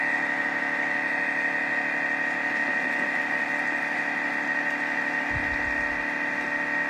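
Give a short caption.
Thermomix kitchen machine's motor running at a constant speed with a steady high whine.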